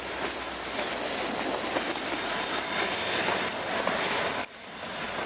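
Diesel freight locomotives and cars rolling past close by: engine rumble and steel wheels rattling on the rail, with a thin high wheel squeal slowly falling in pitch. The sound drops out briefly about four and a half seconds in.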